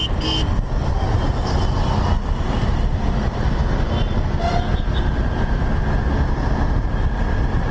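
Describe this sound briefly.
Steady wind rush and engine noise from a motorcycle riding through traffic.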